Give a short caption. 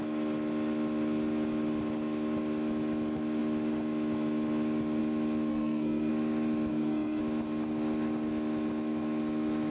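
Motorboat engine running at a steady speed while towing a tube, giving a constant low drone over a steady hiss of water and wind.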